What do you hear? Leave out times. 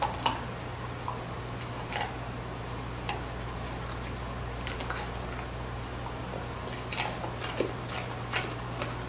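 Cardigan Welsh corgi chewing a piece of broccoli: faint, irregular crunches and clicks.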